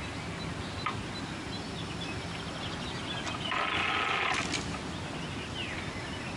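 Spinning reel on a bolognese rod buzzing for about a second midway while a hooked fish is played. Earlier there is a single sharp click, and faint short falling bird chirps come near the end.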